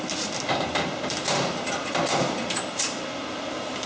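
Several sharp knocks and clacks from hardware being handled, the four loudest coming one after another between about one and a half and three seconds in.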